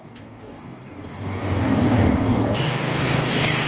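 A motor vehicle engine running close by, a steady low rumble that grows louder about one and a half seconds in.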